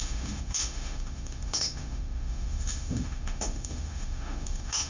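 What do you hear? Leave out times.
Strap buckles on a Corflex Contender post-op knee brace snapping shut as each strap is pulled around the leg and its gray piece clipped in.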